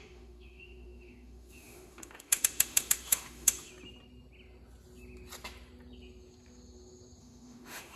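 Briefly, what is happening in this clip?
Click-type torque wrench ratcheting and clicking on bolts being tightened to 75 foot-pounds.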